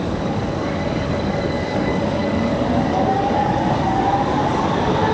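Copenhagen Metro driverless electric train pulling out of the station. Its running noise is steady, and a whine starts climbing in pitch about halfway through as the train picks up speed.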